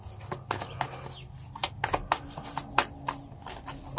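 A deck of tarot cards shuffled by hand: a run of soft, irregular card clicks and flicks.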